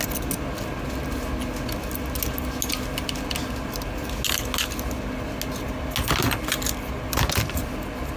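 Small metallic clicks and clinks of tweezers and tiny parts against a phone's metal housing as it is taken apart, coming in a few short clusters around the middle, over a faint steady hum.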